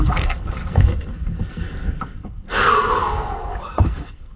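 Kayak paddling: scattered paddle knocks and water sounds over a low rumble. About two and a half seconds in comes a long exhale that falls in pitch.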